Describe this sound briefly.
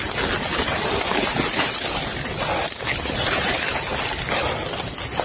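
Footsteps crunching through dry leaf litter and brush rustling against the body, at an irregular pace, over a steady high insect drone.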